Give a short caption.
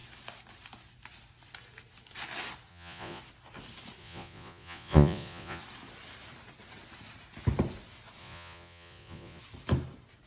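Rustling of a fabric dust-cover bag being worked off a Cricut Maker cutting machine, with three dull thumps on the table.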